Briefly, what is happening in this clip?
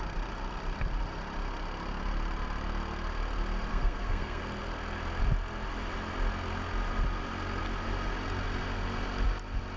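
Four-stroke racing kart engine running hard, heard from on board.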